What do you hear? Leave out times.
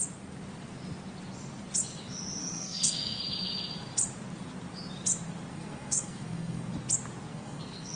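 Small songbirds chirping: many short, sharp high calls.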